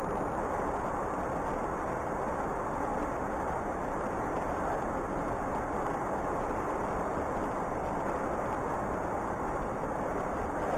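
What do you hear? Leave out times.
Metro train running through a tunnel, heard from inside the carriage: a steady, loud rumble of wheels on rails.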